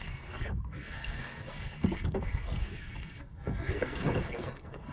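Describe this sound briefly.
Water sloshing against a small fishing boat's hull, with a low uneven rumble and occasional knocks.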